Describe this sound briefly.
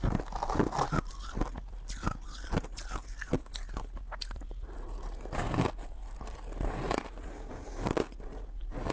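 Reshaped ice coated in buckwheat powder being bitten and chewed: a dense, continuous run of crisp crunches and crackles, with a steady low hum underneath.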